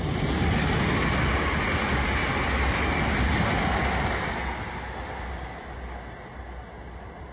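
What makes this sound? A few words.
freight train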